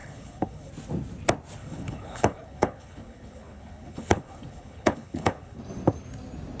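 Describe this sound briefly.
A large broad-bladed knife chopping a yellowfin trevally into chunks on a wooden cutting board.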